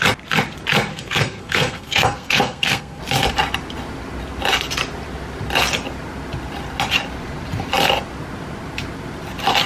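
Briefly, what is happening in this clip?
Chef's knife chopping vegetables on a wooden cutting board.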